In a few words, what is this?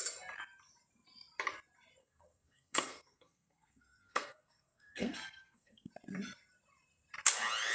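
hand mixer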